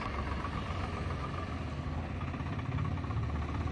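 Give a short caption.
Swaraj 855 FE tractor's three-cylinder diesel engine running steadily while the tractor drives along in first gear.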